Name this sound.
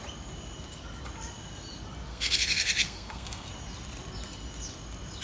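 tit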